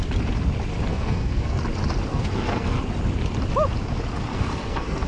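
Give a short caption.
Wind rushing over an action camera's microphone on a fast mountain bike descent, with the tyres rumbling and rattling over dirt and rock.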